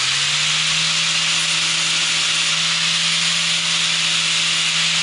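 DeWalt angle grinder fitted with a sanding disc switched on, winding up to speed with a rising whine in about a second, then running steadily at full speed.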